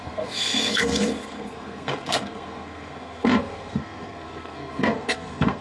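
A kitchen tap runs for about a second as a carrot is rinsed. Then come several knocks of the carrot and a kitchen knife on a wooden cutting board: a dull thump about three seconds in and a sharper knock near the end.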